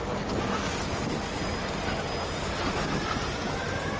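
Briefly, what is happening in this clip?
Boat's outboard motor running steadily under a low rumble of wind and water noise.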